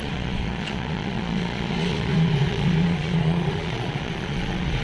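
A steady low mechanical hum, with a faint click about a second in and a deeper rumble joining near the end.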